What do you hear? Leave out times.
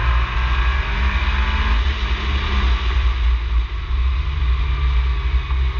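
Ginetta G20 race car engine under hard driving. Its note climbs and falls again and again as the car accelerates, changes gear and slows for corners, over a heavy, steady low rumble.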